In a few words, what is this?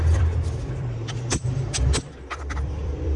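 rumble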